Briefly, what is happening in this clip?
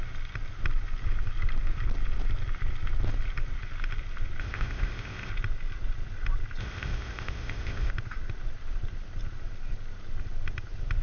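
Mountain bike riding over a dirt trail strewn with leaves: a steady low wind rumble on the microphone, with crunching tyre noise and frequent rattling clicks from the bike.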